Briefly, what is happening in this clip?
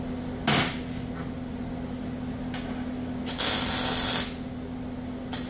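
Metal-working sounds on a steel diamond-plate toolbox over a steady machine hum.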